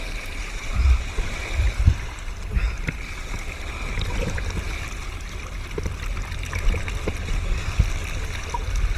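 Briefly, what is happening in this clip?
Sea water rushing and splashing around a person in a wetsuit moving through the water, with irregular low buffeting thumps on the camera's microphone.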